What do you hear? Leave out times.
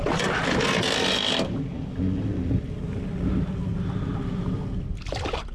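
Wind and water noise on a small boat. A steady low rumble runs throughout.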